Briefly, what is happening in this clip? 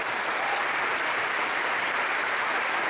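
A seated audience applauding. The applause breaks out right away and holds steady and loud.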